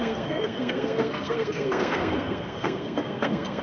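Fencers' footwork: shoes tapping and stamping on the piste in quick, irregular steps as they advance and retreat. Voices talk over it, and a steady high-pitched tone runs underneath.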